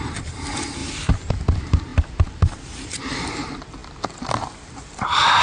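Close handling noises: a quick run of about eight sharp taps and knocks starting about a second in, two more a little later, then a short rustle near the end.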